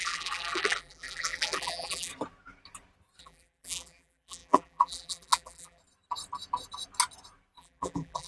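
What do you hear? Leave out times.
Soaked urad dal being tipped from a steel saucepan into a plastic blender jar.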